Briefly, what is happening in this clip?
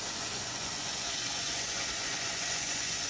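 Water spraying in a steady hiss.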